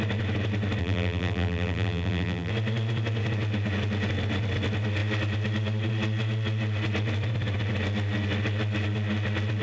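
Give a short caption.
Six brushless motors (750Kv Turnigy NTM) spinning 10-inch propellers on a hexacopter, heard close up from the onboard camera as a loud steady drone.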